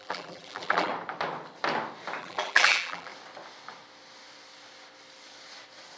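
Hand rubbing and wiping across the surface of a composite wing mold: a few quick scuffing strokes in the first three seconds, the loudest about three seconds in, then only a faint steady hum.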